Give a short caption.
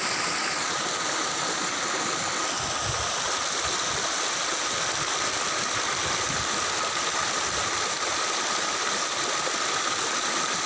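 Water pouring over a small stone weir in a steady rush, with a steady high-pitched tone running through it.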